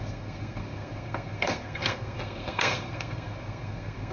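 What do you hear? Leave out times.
Plastic case-opening tool prying along the seam of an Asus PU551L laptop's plastic bottom cover, with sharp clicks and snaps at irregular intervals as the retaining clips break free.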